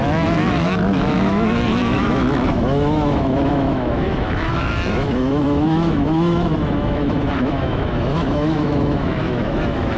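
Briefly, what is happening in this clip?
Yamaha YZ125's 125 cc single-cylinder two-stroke engine, heard from onboard, revving up and dropping back again and again as the bike is ridden hard through the gears.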